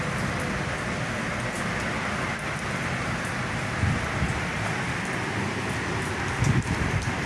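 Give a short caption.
Heavy downpour falling steadily as a dense hiss.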